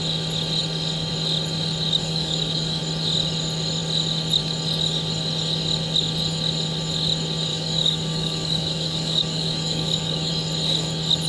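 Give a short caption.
Night insects chirping in a steady high-pitched trill.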